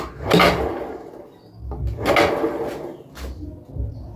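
A few sharp wooden knocks and clunks as the homemade belt sander and a wooden block are handled, with the motor still off. The loudest knocks come about three-quarters of half a second in and again about two seconds in, each ringing briefly.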